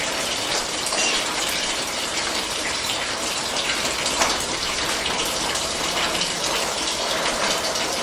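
Steady rain falling: an even hiss of water with no break.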